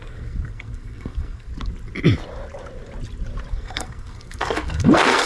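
Gentle water lapping with small splashes around a person standing chest-deep in a lake. Near the end comes a sudden loud rush of splashing water and breath as a hand-fishing diver surfaces from underwater.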